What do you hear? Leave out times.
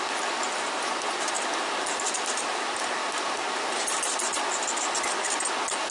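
Irregular light metallic clicks and clinks.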